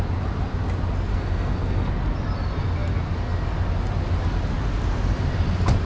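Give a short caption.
Outdoor city-square ambience: a steady low rumble of road and tram traffic.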